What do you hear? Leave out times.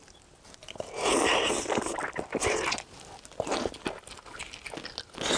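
Close-miked ASMR eating sounds: repeated crunchy bites and chewing, across several eaters and foods, starting with crunchy fried chicken.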